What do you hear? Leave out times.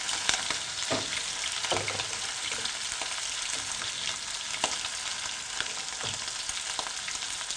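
Cubes of raw liver sizzling in hot cooking oil just after going into the pan. The sizzle starts loud and slowly grows quieter, with scattered pops and clicks through it.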